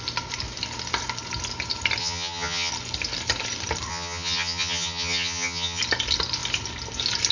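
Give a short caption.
Onion pieces sizzling and crackling in hot avocado oil in an aluminum pot, stirred with a wooden spatula.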